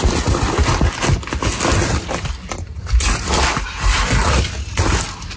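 Plastic bubble-wrap packaging crinkling and rustling as the pouch is opened and items in plastic sleeves are slid out and set down, in irregular bursts of crackling.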